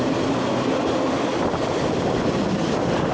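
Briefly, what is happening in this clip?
Metre-gauge Matterhorn Gotthard Bahn train running along the track, heard from a carriage window: a steady rumble and clatter of wheels on rails.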